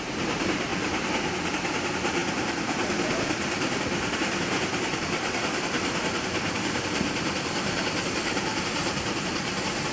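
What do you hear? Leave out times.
Steady rush of a train under way, heard from an open passenger car behind two Shay geared steam locomotives working upgrade.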